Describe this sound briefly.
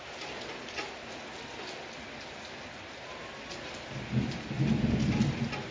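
Heavy rain falling steadily, with individual drops ticking sharply on a nearby surface.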